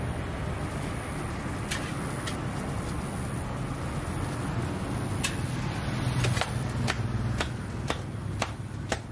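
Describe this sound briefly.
Cooked roti canai being clapped between the hands to fluff up its flaky layers.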